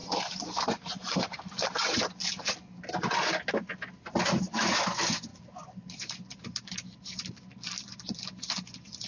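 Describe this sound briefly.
Trading-card box wrap and foil pack wrappers being torn open and crinkled by hand: a run of short rips and crackles.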